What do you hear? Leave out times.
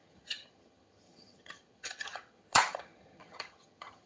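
Sharp plastic clicks from a Logitech B170 wireless mouse as its USB receiver is pressed into the storage slot and the battery cover is snapped shut.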